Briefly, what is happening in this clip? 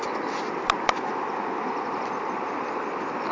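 Steady rushing of flowing water from a stream or river.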